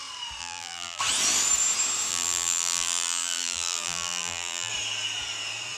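Hitachi 945BR wet-and-dry vacuum cleaner's brushed motor being test-run after new carbon brushes and a cleaned armature. Its falling whine dies down, jumps back loudly about a second in, and then slowly falls again. The motor runs without trouble: fixed.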